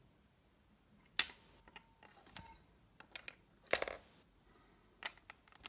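Two 18650 lithium-ion cells being dropped into the aluminium tube of a Nitecore SRT9 flashlight and the tail cap being handled, making a series of sharp metallic clicks and clinks. The loudest is a single sharp click about a second in, with a longer clatter about three and a half seconds in.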